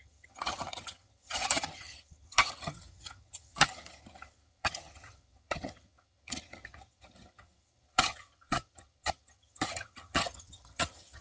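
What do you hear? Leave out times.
Irregular knocking and clattering: many short, sharp knocks, some in quick runs, with gaps between them.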